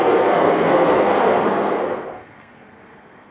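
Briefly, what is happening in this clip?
Electric multiple-unit passenger train passing along the platform.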